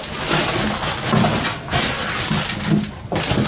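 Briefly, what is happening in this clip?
Clear plastic packing bags crinkling and rustling as covered model-airplane wing panels are handled and lifted out of a cardboard box.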